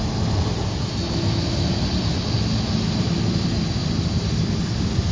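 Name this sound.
machine noise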